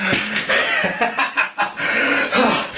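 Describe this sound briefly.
A man's breathy gasps and grunts in short, irregular bursts.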